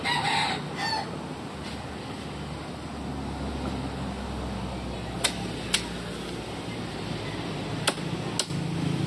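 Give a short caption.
Meat cleaver chopping through chicken onto a wooden chopping block.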